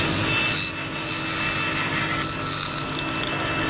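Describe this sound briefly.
Band saw running and cutting through a running shoe's foam and rubber sole.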